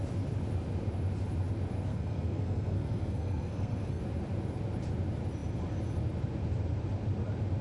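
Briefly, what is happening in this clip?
Sound aboard a 2012 NABI 416.15 (40-SFW) transit bus: its Cummins ISL9 diesel engine runs with a steady low drone and road rumble, with no change in engine pitch.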